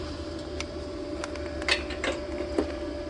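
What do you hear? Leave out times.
Steady mechanical hum with a faint constant whine, and a few light clicks.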